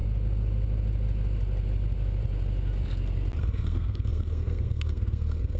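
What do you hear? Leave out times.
The GM 350 crate V8 in an '82 Chevy S-10 pickup running steadily with a deep low rumble, picked up by a camera mounted on the truck.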